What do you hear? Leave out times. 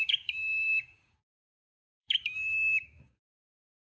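Ashy tailorbird calling.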